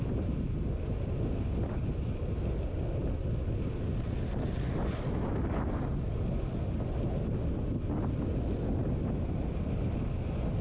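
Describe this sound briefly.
Wind buffeting the microphone of an action camera on a moving road bike: a steady low rush with no letup.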